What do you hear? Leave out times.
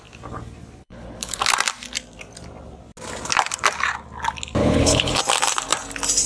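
Car tyre rolling over and crushing hard plastic objects, such as a keyboard and plastic toys: several separate bursts of crunching and cracking plastic, with short pauses between them.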